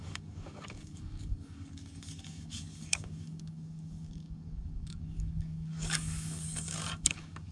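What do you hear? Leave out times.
Light knocks, clicks and scrapes of a kayak paddle and fishing rod and reel against a plastic kayak hull, over a faint steady low hum.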